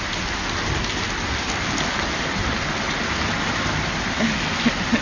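Steady hiss of falling rain, with a few soft knocks about four seconds in.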